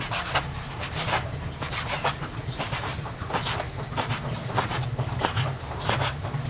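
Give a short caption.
Chef's knife slicing raw beef into thin strips on a plastic cutting board.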